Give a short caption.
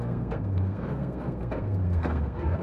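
Rally car engine heard from inside the cockpit, launching off the stage start and accelerating hard up through the gears, the revs climbing and falling back at each gear change.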